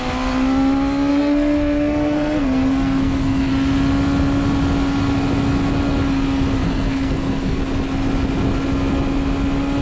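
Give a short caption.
2019 BMW S1000RR's inline-four engine, fitted with an Akrapovic exhaust, heard from onboard while riding on track.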